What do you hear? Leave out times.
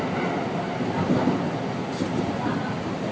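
Kintetsu 1230 series electric train running at speed, heard from inside the car: a steady rumble of wheels on rail with running noise.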